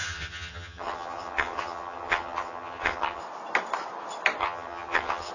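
Table-tennis ball clicking sharply on the table and bat in a rally, the clicks often in quick pairs about every half-second to second, starting about a second in.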